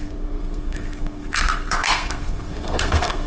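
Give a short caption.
A few light clicks and taps as an egg is cracked into a stainless steel mixing bowl.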